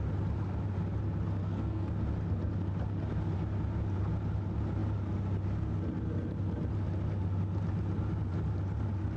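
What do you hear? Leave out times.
Small boat's tiller-steered outboard motor running steadily underway, a constant low drone with water and wind noise around it.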